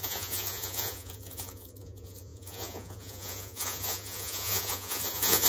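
Thin plastic packaging crinkling and rustling as a sandal is pulled out of its clear plastic bag. The rustling comes in bursts, louder at the start and again near the end, with a quieter spell in between.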